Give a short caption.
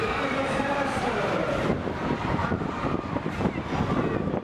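Wind rushing and buffeting on the microphone of a camera carried round on a spinning chair-swing ride.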